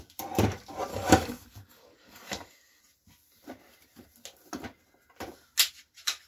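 Unpacking noise: rustling and scraping as parts are pulled out of a foam-lined cardboard box, busiest from about half a second to one and a half seconds in, then a few sharp clicks and taps as small parts are handled.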